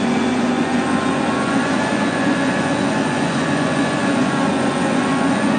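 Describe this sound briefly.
Heavy diesel earthmoving machines running together: a large hydraulic excavator's engine and hydraulics rising and falling in pitch as it digs, swings and loads a dump truck, with the dump truck and a crawler dozer running alongside. A few short knocks stand out.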